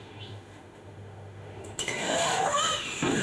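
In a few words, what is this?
pots and pans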